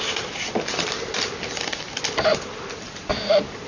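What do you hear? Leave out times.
Clear plastic bag crinkling and paper cards being handled, with scattered light clicks and taps.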